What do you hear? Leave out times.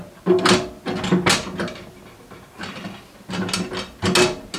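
Cast-iron door of a Hunter Herald 8 wood stove being wiggled back and forth on its hinge pins to work it off, with metal-on-metal clicks and scrapes in several short spells.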